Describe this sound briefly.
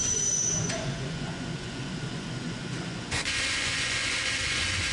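CNC machine-tool noise.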